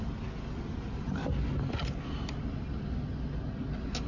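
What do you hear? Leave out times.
Scattered clicks and light knocks from a car stereo head unit's metal chassis being handled and turned over.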